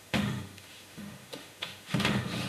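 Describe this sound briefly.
Knocks and thuds of plastic kitchen containers, a cup and a jerrycan, being handled and set against a counter.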